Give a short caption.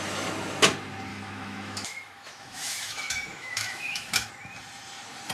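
Fan oven humming steadily while a metal tart tin is pulled off the oven rack with a pot holder, with several sharp metallic clanks.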